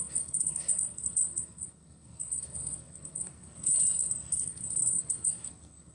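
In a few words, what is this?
cat toy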